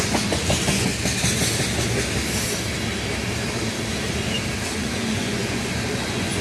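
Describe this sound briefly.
Tank cars of a freight train rolling steadily past: a constant low rumble of wheels on rail.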